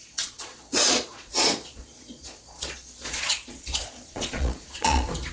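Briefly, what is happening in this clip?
A string of short crunching and rustling noises from eating crisp fried onion pakodas taken from a paper-lined bowl.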